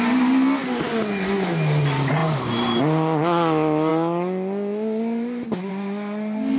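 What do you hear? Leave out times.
Peugeot 208 rally car's engine revving hard and changing gear, its pitch climbing steeply and dropping sharply again and again, with tyre noise on a wet road. The sound breaks off abruptly a few times where one pass cuts to the next.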